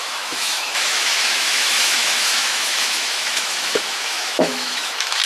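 Hands brushing and smoothing fabric on a cutting table, a steady soft rustling hiss. A single sharp knock on the table about four seconds in, then a burst of crisp crinkling rustles near the end as a light piece is picked up.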